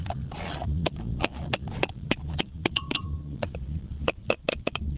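Metal sieves and spoons tapping and clinking against the rims of metal basins in quick, uneven strikes, a few a second, some with a short ring, as dragon fruit pulp is strained, over a low rumble.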